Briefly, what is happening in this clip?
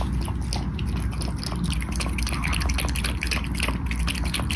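Pomeranian lapping water from a bowl.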